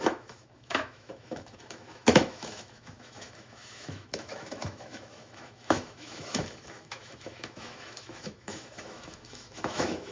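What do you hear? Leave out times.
A cardboard box being handled and opened: rustling of the packaging with irregular knocks and taps as it is turned over and set down.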